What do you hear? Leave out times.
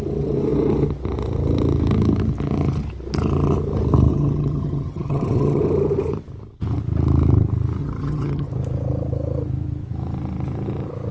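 Kitten purring steadily while licking its paw, with short soft licking clicks.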